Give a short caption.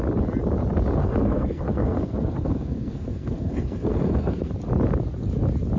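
Wind buffeting the microphone: a loud, low rumble that surges and eases in gusts.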